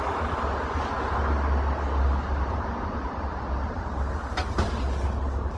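Steady street traffic noise with a strong low rumble. Two quick clicks come a little over four and a half seconds in.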